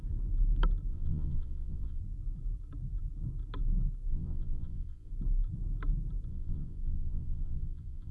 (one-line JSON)
{"title": "Mospalomas dunes, Gran Canaria, a root in a sand", "date": "2017-01-29 13:40:00", "description": "contact misrophones placed on a root buried in a dune's sand", "latitude": "27.74", "longitude": "-15.59", "altitude": "119", "timezone": "GMT+1"}